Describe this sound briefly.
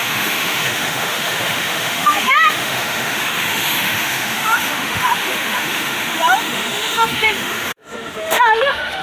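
Water rushing along a small rocky stream in a channel beside the path, a steady hiss.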